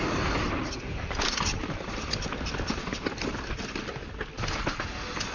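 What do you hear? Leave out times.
Downhill mountain bike clattering over rocks at speed: a dense run of sharp knocks and rattles from tyres striking stones and the bike shaking, over a steady low rumble of wind on the helmet camera's microphone.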